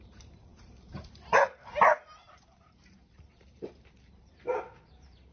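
A dog barking: two loud barks in quick succession about one and a half seconds in, then two fainter barks near the end.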